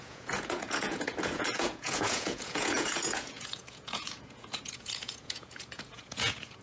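Small hand tools being picked up and handled: a busy patch of clicks, rattles and rustling about half a second in, then scattered light clicks of metal tools against each other and the bench.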